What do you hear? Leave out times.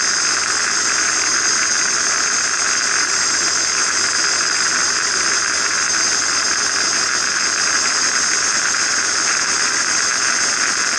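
Steady cruise noise heard inside the cabin of a Van's RV-9A single-engine light aircraft: engine and propeller running at constant power with airflow hiss over the canopy, and a steady high-pitched whine on top.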